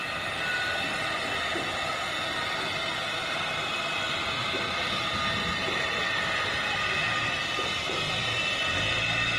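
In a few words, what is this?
machine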